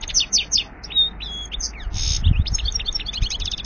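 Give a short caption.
A small songbird chirping and twittering in quick runs of high, sharp notes and trills.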